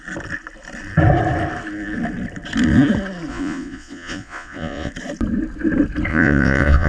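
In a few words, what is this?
outboard motor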